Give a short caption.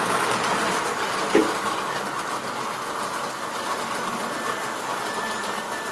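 A model railway train rolling along the track.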